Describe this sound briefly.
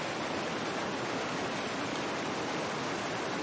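Steady rush of running water from a small forest stream.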